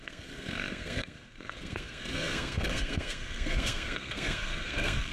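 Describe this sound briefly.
Off-road motorcycle engine revving up and down over and over as it is ridden, with clattering knocks mixed in.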